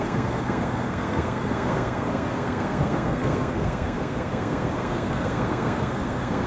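Motorcycle cruising steadily at highway speed, its engine holding a constant pitch under loud wind rush on the rider's camera microphone.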